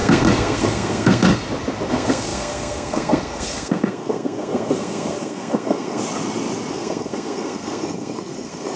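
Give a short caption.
Seibu new 2000 series electric train pulling away, its whine rising in pitch as it gathers speed while the wheels clack over the rail joints again and again.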